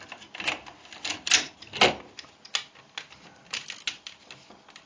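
Irregular clicks and rattles of a vacuum cleaner's plastic cable-reel spool being handled as the power cord is worked out of it, with the sharpest couple of knocks about one and a half seconds in.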